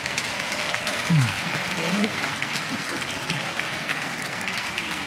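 Applause from deputies in a parliament chamber: steady hand clapping with no break, with faint voices underneath.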